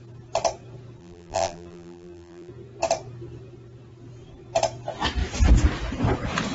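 Computer mouse clicking four times, about a second or more apart, then a busier clatter of keyboard typing and desk knocks over the last three seconds, with a low thump about five and a half seconds in.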